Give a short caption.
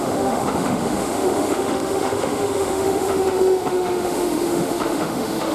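Keihan limited express electric train pulling out of the station. Its traction motors whine, rising in pitch as it accelerates, and its wheels clatter over the rail joints.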